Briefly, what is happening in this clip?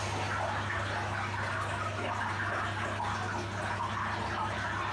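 Aquarium water circulation: water from the pump splashing and trickling steadily at the tank's surface, over a steady low hum.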